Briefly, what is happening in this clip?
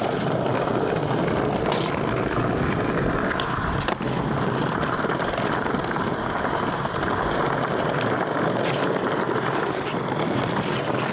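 Skateboard wheels rolling hard over paving stones, with sharp clacks of the board being popped and landed.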